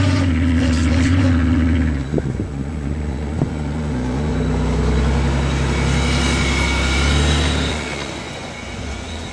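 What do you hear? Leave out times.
Car engine working under load as it plows snow.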